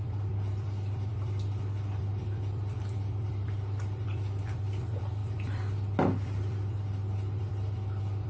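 Steady low hum in a small room, with a single sharp knock about five and a half seconds in as a ceramic mug is set down on the kitchen counter.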